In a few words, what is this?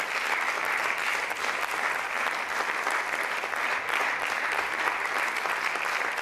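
audience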